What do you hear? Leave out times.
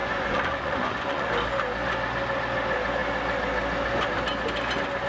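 Scania R580 timber truck's V8 running steadily, driving the hydraulics of its Epsilon Palfinger M12Z loading crane, with a steady high whine over the engine note.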